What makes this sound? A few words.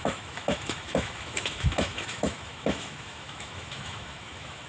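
knocking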